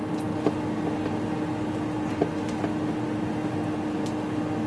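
Steady low hum of room tone, with a few faint clicks of hard plastic as a Hasbro Power Rangers Lightning Collection figure's bow accessory is worked into its hand.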